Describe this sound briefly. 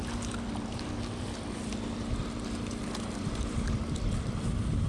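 Boat engine running at a steady low hum, with wind buffeting the microphone.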